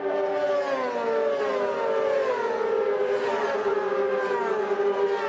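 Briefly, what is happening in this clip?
Supersport racing motorcycles passing at speed one after another, each engine note falling in pitch as it goes by, about a dozen in turn over a steady engine drone.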